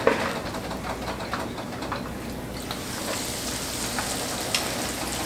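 Hot oil in a wok crackling lightly, then breaking into a steady, louder frying sizzle about three seconds in as a breaded lobster tail is lowered into it.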